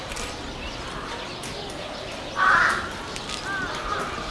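Outdoor ambience with faint distant voices and a few faint chirps. About two and a half seconds in, one short, rough bird call stands out as the loudest sound.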